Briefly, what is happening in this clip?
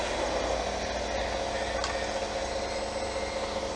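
1/14-scale hydraulic RC bulldozer working, its motors and hydraulic pump whining and gliding up and down in pitch as it drives and works. A reversing beeper sounds in short, evenly spaced beeps several times.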